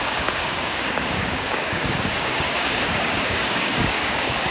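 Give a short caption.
Wind buffeting the microphone, mixed with the steady wash of sea surf on the beach below.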